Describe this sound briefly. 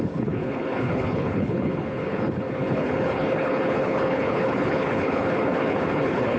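DR class 132 'Ludmilla' diesel locomotive with its engine running steadily.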